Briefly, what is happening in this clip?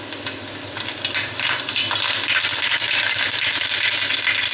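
Mustard seeds spluttering in hot coconut oil.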